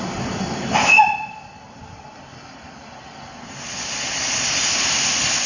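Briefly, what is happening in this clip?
0-6-0 steam locomotive pulling away.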